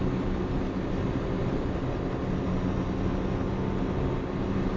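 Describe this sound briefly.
Suzuki Hayabusa's inline-four engine running at highway cruising speed under heavy wind rush.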